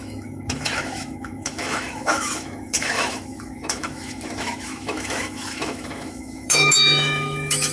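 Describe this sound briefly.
Metal spatula scraping and clinking against a kadhai while stirring milk, sugar and ghee until the sugar dissolves, over a steady low hum.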